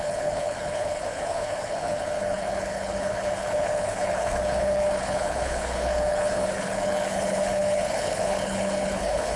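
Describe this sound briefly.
Steady mechanical whirring hum with a constant mid-pitched tone, and a low rumble that swells and fades now and then.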